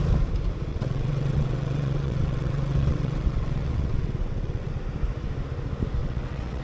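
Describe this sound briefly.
Motor scooter engine running steadily as it rides through city traffic, with a low, even drone under tyre and street noise.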